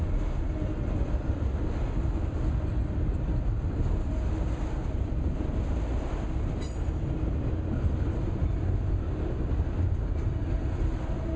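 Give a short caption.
Autorack freight cars rolling past at close range: a steady, loud rumble of steel wheels on the rails, with clickety-clack from the wheels.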